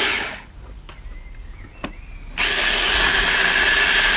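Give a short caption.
Electric mini chopper's motor whirring steadily as it purées a creamy cilantro-lime sauce, run in pulses.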